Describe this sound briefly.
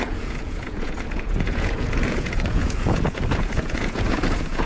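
Mountain bike ridden downhill on a rough bike-park trail: wind rushing over the microphone, tyre noise from the trail surface, and frequent rattling clicks from the bike.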